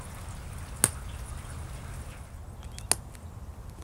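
Sharp clicks of tiny flakes popping off the edge of thin ancient glass under a copper-tipped pressure flaker. Three loud clicks, at the start, about a second in and about three seconds in, with a couple of fainter ticks around the third.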